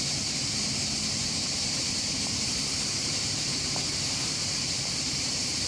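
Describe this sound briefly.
Steady background room tone with a constant hiss.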